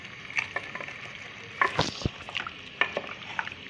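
Mutton pieces being stirred with yogurt in a hot metal pot: a spoon scraping and knocking against the pot over a low sizzle, with a few sharper knocks about halfway through.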